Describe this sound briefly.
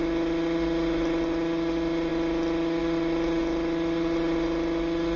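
Yamaha RXZ's 135 cc two-stroke single-cylinder engine running at a steady, high pitch, held at constant revs while cruising at speed.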